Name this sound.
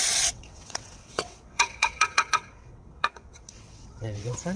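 aerosol spray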